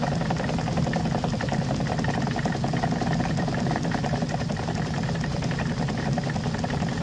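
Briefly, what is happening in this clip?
A 14 mm end mill taking a light side cut in a metal block, with the machine running steadily.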